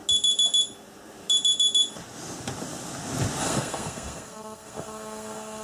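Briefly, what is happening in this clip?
Mobile phone alarm going off.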